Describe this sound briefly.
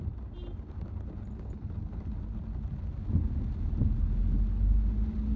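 Car driving, heard from inside the cabin.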